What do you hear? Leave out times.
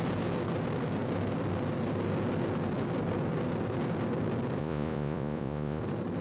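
Space Shuttle Columbia's solid rocket boosters and main engines during ascent.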